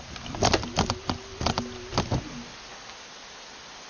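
Electric kick scooter's motor giving a steady buzzing whine for about two seconds as it moves off and turns, then cutting out. Several sharp knocks and rattles, the loudest sounds, land over the whine.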